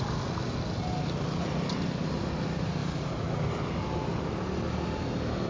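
Motor scooter engine running as it rides across the railway level crossing and pulls away, over steady road traffic noise.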